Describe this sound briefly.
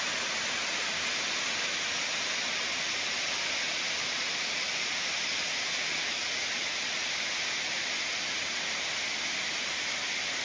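Iron ore pellets pouring down steel ore-dock chutes into a ship's cargo hold during loading, a continuous rushing hiss like a waterfall.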